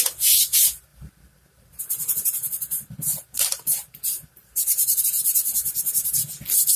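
A cloth rubbed briskly back and forth along the rusty steel barrel of an air rifle, quick strokes several a second, with a pause of about a second near the start: wiping off surface rust.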